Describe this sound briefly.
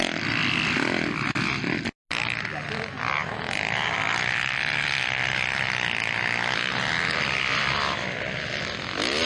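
Motocross dirt bike engines running and revving up and down as the bikes ride the track.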